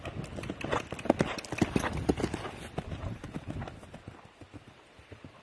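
Hoofbeats of a ridden three-year-old mare on grass, growing louder as she passes close about a half to two and a half seconds in, then fading as she moves off.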